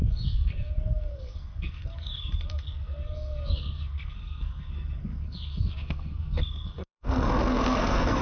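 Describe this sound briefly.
Several birds calling: a repeated low, arching call and short, high falling chirps, over a light rumble of wind.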